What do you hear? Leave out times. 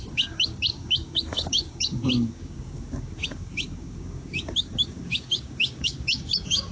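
Newly hatched chicken chick peeping loudly and insistently.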